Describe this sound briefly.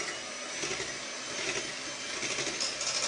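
Electric hand mixer with twin wire beaters running steadily, whipping crème chantilly powder into cold milk in a glass bowl. It starts abruptly.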